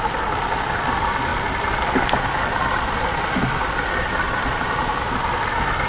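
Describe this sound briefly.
Underwater ambience heard through a submerged camera: a steady hiss with a thin, faint high whine and a few isolated sharp clicks.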